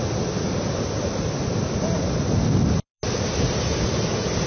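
Floodwater of the swollen Ghataprabha River rushing and churning over rocks: a steady rush of water, broken by a brief drop to silence about three seconds in.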